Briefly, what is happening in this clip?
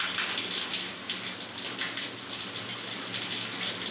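Pencil lead scratching on paper in short, irregular strokes as it goes over the lines of a transferred drawing to darken them, over a faint, steady low hum.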